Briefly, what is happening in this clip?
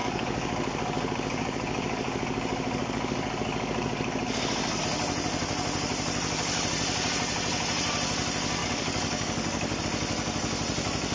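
Engine-driven circular-saw bench mill running steadily throughout.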